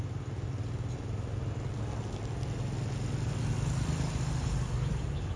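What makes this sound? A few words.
diesel locomotive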